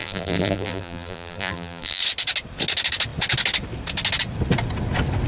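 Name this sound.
milling machine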